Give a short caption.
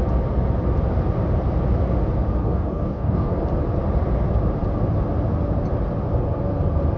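Steady engine drone and road noise inside a truck cab cruising on a highway, with a deep low rumble throughout.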